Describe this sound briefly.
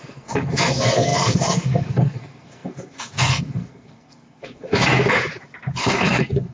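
Hockey trading cards being handled and flipped through by hand.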